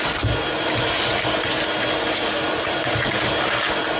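Pokémon trading cards being handled: faint, scattered light taps and clicks of card stock, with soft rustling between them.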